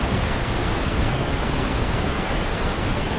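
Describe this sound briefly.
Steady hiss from the recording's microphone and noise floor, with a couple of faint clicks.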